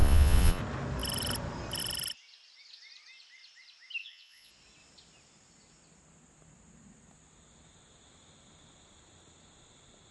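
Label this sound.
insects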